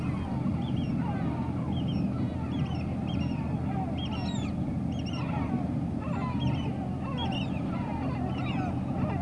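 Many birds calling over and over in short, quick cries, over a steady low rumble.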